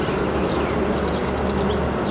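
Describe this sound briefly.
Honeybee colony buzzing steadily from an open hive during an inspection.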